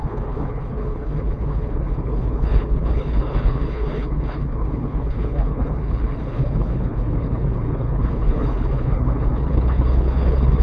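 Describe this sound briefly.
Car driving on a rough rural road, heard from inside the cabin.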